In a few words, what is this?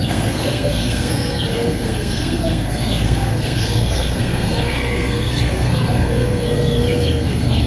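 rooster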